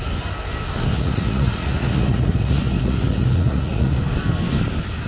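A Boeing 737-800's CFM56 turbofan engines as a deep, steady rumble with a faint whine above it.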